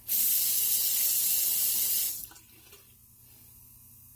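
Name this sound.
faucet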